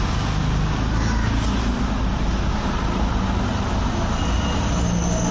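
Steady street traffic noise: a constant low rumble of vehicle engines with no break, and a faint high-pitched whine near the end.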